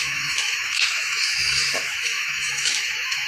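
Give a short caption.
A plastic Blu-ray case being handled and snapped open.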